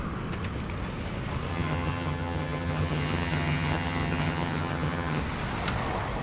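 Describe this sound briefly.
Road traffic going by: vehicles pass one after another, rising and fading.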